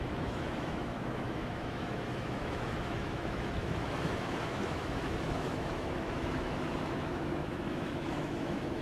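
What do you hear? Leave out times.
Small waves washing over a rocky, seaweed-covered shore, with the steady drone of a motorboat engine running under it throughout.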